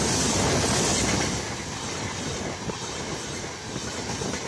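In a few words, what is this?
train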